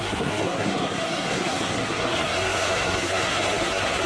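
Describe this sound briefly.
Kubota crawler rice combine harvester running as it harvests, a steady engine drone mixed with the noise of its cutting and threshing gear.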